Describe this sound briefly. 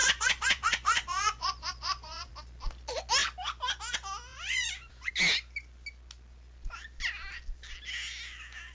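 A baby laughing hard.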